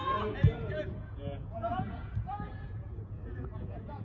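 Voices shouting across a football pitch, loudest in the first second and fainter after. A single dull thud comes a little over half a second in.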